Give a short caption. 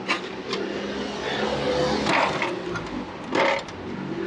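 A few sharp knocks and taps from handling a roof rack cross bar with plastic end feet and an aluminium stepladder.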